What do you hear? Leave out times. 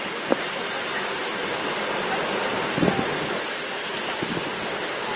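Small sea waves washing on a rocky shore with wind on the microphone.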